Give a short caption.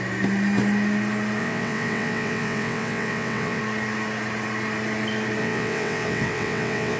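Power XL Self-Cleaning centrifugal juicer's motor running with a steady whirring hum.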